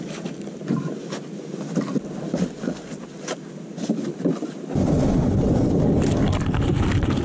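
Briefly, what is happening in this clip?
Irregular sharp knocks and taps.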